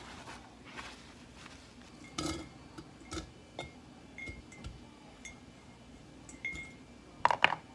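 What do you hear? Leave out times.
Onion pieces, garlic cloves and raw shrimp being dropped into a large glass jar: a scattering of light taps and clinks against the glass, some ringing briefly.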